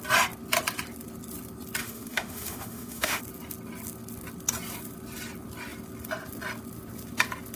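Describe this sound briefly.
Metal tongs scraping and stirring in a frying pan: a few clicks.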